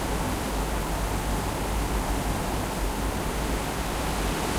THe wind moves the leaves of some trees on a hill. The recorder is placed inside the little house with thw windows and door open.